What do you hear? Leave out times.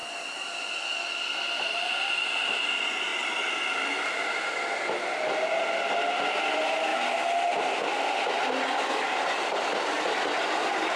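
Red Keikyu electric train pulling out of the station and passing close by: its traction motor whine rises in pitch as it accelerates, with wheels clacking over the rail joints.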